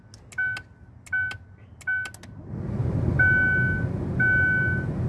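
Aftermarket remote-start system on a 2001 Ford Windstar: four short siren chirps about two-thirds of a second apart, each with a relay click. About two and a half seconds in, the engine cranks, starts and idles, while a beep repeats about once a second.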